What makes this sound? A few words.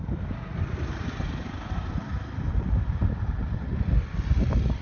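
wind noise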